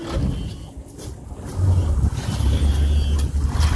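Pontoon boat's outboard motor running at a low idle: a steady low rumble that comes in about two seconds in.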